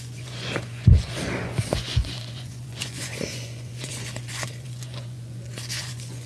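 Baseball cards being handled and shuffled by hand, with one sharp low thump about a second in and a couple of lighter knocks just after, over a steady low hum.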